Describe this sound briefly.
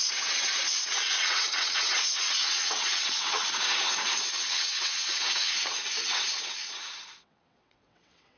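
Metal tools clinking and tapping on a Briggs & Stratton 5 HP engine as its carburetor is unbolted and pulled off.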